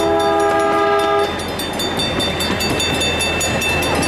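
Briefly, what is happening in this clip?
Small-gauge passenger train running, its wheels rumbling on the rails, while the locomotive sounds its whistle in the grade-crossing pattern.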